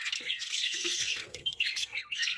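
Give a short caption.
Budgerigars chirping and chattering without a break: a dense run of quick, high warbles and squawks.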